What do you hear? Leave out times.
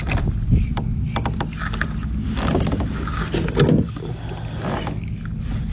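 Fishing gear being handled aboard a plastic kayak.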